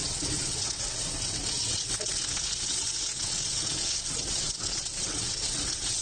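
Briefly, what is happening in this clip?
Chopped garlic and green chillies sizzling in hot oil in a nonstick frying pan, with a steady hiss and many small crackling spatters.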